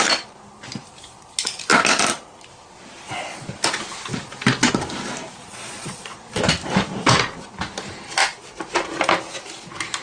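Small hard plastic RC car parts clicking and clattering as they are handled and fitted on the bench. The knocks come irregularly, with a loud one about one and a half seconds in and clusters around four and a half and six and a half seconds in.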